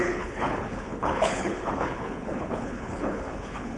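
A few short knocks and rustles of people moving about on a stage, with a low steady hum of the hall behind them.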